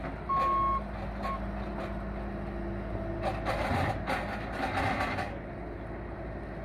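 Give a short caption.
Bobcat skid-steer loader running steadily as its grapple dumps demolition debris, with bursts of wood and metal clattering and crashing into a steel dumpster.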